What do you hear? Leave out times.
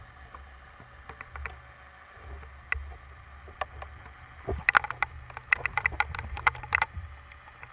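Underwater sound recorded through a camera housing.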